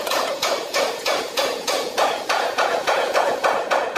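A steady run of sharp knocks, evenly spaced at about three a second.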